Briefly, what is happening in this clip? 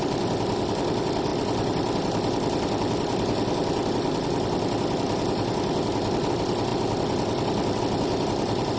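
Multi-needle embroidery machine running steadily, its needle stitching fast with a constant rapid mechanical chatter.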